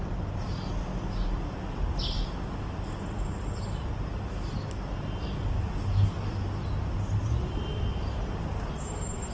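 Two doves scuffling, their wings giving a few faint, brief flutters over a steady low hum of outdoor background noise. Faint high chirps come near the end.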